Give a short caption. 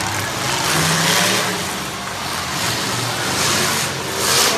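Monster truck engines running and revving as the trucks drive across a dirt arena.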